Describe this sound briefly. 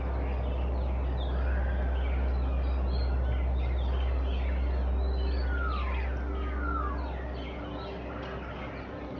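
A group of starlings, adults with their young, chirping and calling in a tree.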